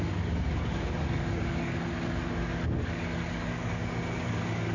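Honda CR-V 2.4-litre inline-four engine idling steadily, with a short break about three seconds in.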